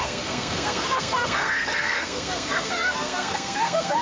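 A staged flash flood on a theme-park tram ride: a great volume of water pouring down the rocks beside the open tram, a steady loud rush, with riders' voices rising over it.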